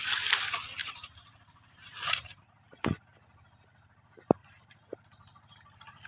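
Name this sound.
rustling leaves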